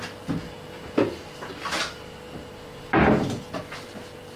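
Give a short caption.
A few sharp knocks of bread tins and kitchen things being handled.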